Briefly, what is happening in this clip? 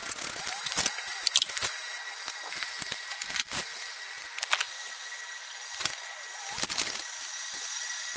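Used engine oil draining from a Chevy Silverado's oil pan in a thin stream, splashing steadily into a foil drip pan of oil, with scattered clicks and drips.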